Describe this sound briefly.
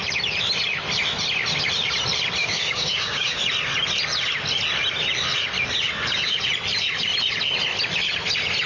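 Common mynas fighting on the ground, giving a continuous stream of rapid, overlapping high calls and squawks.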